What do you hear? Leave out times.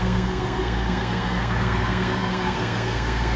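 Underfloor diesel engines of CrossCountry Voyager diesel multiple units running at the platform: a loud, steady low rumble with a constant engine hum that swells and eases slightly.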